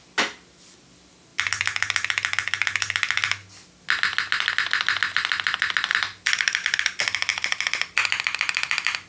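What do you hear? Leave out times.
Aksara CE mechanical keyboard with lubed Novelkeys Cream linear switches on a polypropylene plate and GMK keycaps, being typed on quickly: a dense patter of key clacks.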